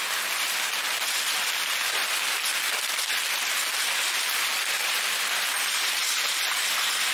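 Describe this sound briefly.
Steady rain falling.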